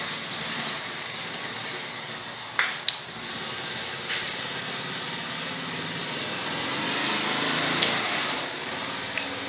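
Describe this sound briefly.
Food frying and sizzling in hot oil in a pot, stirred with a utensil.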